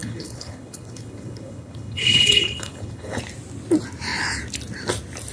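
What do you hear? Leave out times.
A toddler chewing potato chips, faint soft crunching and mouth clicks.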